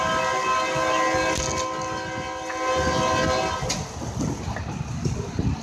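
Approaching train's locomotive air horn blowing one long, steady chord of several notes, which stops about three and a half seconds in. A low, uneven rumble follows.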